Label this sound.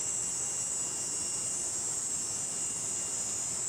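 insect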